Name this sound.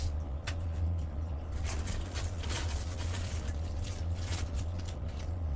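plastic bag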